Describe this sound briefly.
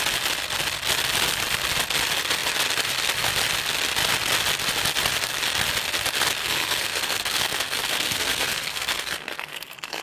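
Small hard wheels of a kick scooter rolling fast over asphalt: a dense, steady crackling rattle.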